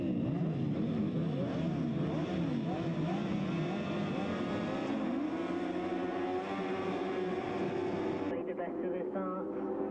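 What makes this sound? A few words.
motorcycle engine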